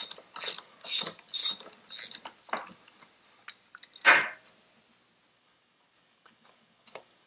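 Socket ratchet clicking in short strokes about twice a second as a bolt is wound out. It stops about two and a half seconds in, followed by a single louder metal knock and a few faint taps.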